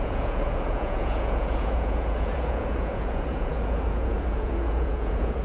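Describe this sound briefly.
Inside a Tokyo Metro 02 series subway car on the move: a steady rumble of wheels on rail under a motor whine that slides slowly down in pitch as the train slows.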